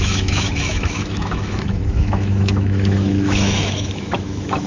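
A small fishing boat's motor running with a steady low hum that eases off and picks up again, with scattered light clicks and knocks from gear in the boat.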